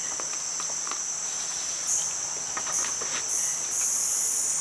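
Steady, high-pitched buzzing chorus of insects. Further buzzing calls join about two seconds in and twice more, and the last one slowly falls in pitch near the end.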